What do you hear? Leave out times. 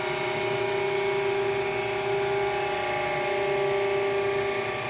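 Repaired 40-horsepower DC motor running at a steady speed during its test run, giving a steady whine of several tones.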